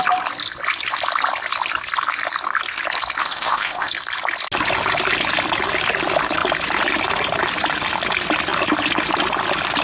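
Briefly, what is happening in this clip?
Spring water pouring from a pipe spout into a stone trough, splashing steadily.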